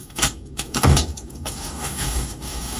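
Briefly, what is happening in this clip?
A large cardboard shipping box being opened by hand along its taped seam: sharp knocks and thumps on the cardboard.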